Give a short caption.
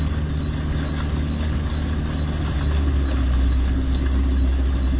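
Boat motor running steadily at low speed, an even low drone with no change in pitch.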